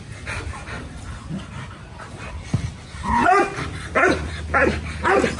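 American bulldog barking: a run of five loud barks about half a second apart, starting about halfway through, the first one drawn out longer than the rest.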